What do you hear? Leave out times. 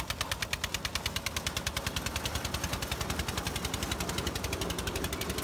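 Old single-cylinder Petter diesel engine running under load as it belt-drives a large wheat thresher, its exhaust a rapid, even, sharp beat. It labours slowly and smokes heavily; the owner says it is too small and worn out for the big thresher.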